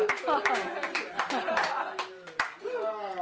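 A small audience clapping, with several voices calling out and talking over it. The clapping thins out about halfway through while the voices go on.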